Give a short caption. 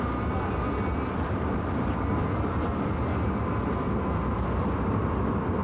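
DisneySea Electric Railway train running steadily, heard from inside the passenger car: an even rumble with a faint steady whine above it.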